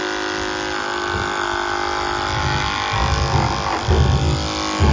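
Cordless horse clipper running, a faint steady electric hum as its blade trims hair on a horse's face, with a few soft low bumps in the second half.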